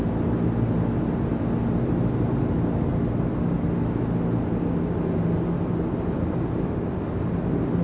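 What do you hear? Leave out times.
Fiat Panda 1.0 BSG mild hybrid cruising at steady speed: its naturally aspirated 1.0-litre three-cylinder petrol engine runs at constant revs under a steady haze of road and wind noise, with a low, even hum.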